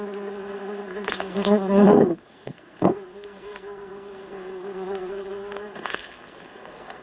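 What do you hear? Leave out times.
A flying insect buzzing close to the microphone, its wavering drone circling nearer and farther.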